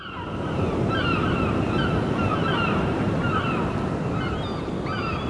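Ocean surf washing steadily, fading in at the start, with many short falling bird calls repeated over it.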